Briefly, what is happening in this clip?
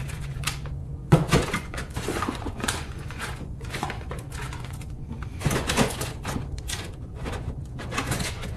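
Small black plastic pots and a plug tray being handled and filled with potting mix from a plastic potting tray: scattered clicks, knocks and light scraping of soil, a few knocks louder than the rest. A faint steady low hum runs underneath.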